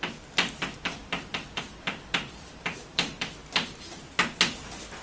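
Chalk tapping and scraping on a blackboard as characters are written by hand: a quick, uneven run of short sharp clicks, about three or four a second.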